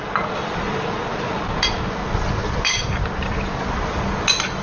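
Metal spoon clinking and scraping against a ceramic plate while potato stuffing is spooned off it, four sharp clinks spread through, over a faint steady hum.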